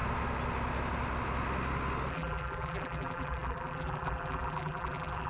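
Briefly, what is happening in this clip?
Fishing boat's inboard diesel engine running steadily with a low, even hum.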